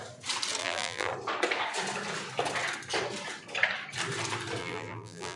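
Backgammon checkers being picked up and set down on the board: repeated light clicks and short slides, one move after another.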